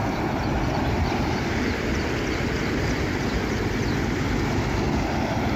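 Swollen, muddy floodwater rushing over a low road crossing: a steady, even rush of water.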